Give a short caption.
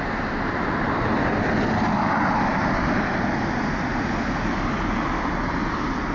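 Road traffic on a wide multi-lane street.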